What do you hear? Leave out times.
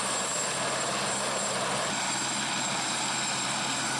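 Eurocopter AS350 helicopter's single turboshaft engine and rotor running steadily on the ground: a loud, continuous turbine whine over a low drone.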